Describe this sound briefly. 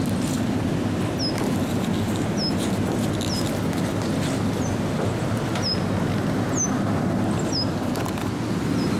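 A small bird calling over and over.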